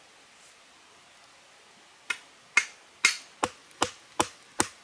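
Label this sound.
tool strike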